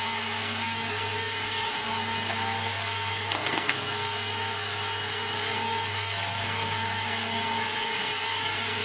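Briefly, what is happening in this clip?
Freshly overhauled Bizerba GLM-I weigh-price labeller running, its conveyor belt drives giving a steady mechanical hum that starts abruptly. A few sharp clicks from the mechanism come through now and then.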